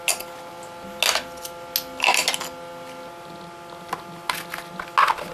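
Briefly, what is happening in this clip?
Plywood cabinet door and its wooden crank-and-linkage locking mechanism being worked by hand: sharp wooden clicks and knocks at irregular intervals.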